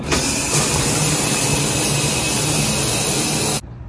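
Shower water spraying after the valve handle is turned on. It starts just after the beginning, grows fuller before a second in, runs steadily and stops abruptly near the end.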